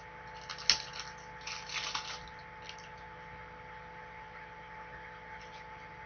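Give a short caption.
Trading cards and their pack being handled by hand.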